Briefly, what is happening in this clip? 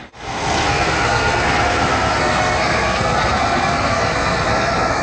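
Diesel engine of a Scania crane truck running steadily as the loaded truck moves slowly over gravel.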